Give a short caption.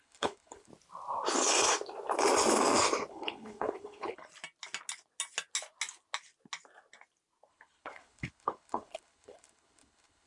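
Close-miked chewing of thick jjajang ramen noodles, with many small wet mouth clicks and smacks.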